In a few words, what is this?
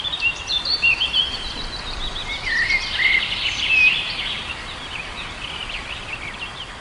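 songbirds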